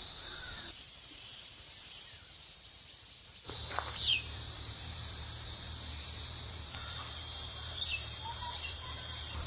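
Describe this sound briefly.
Cicadas singing: a loud, continuous, high-pitched buzzing drone that holds steady throughout.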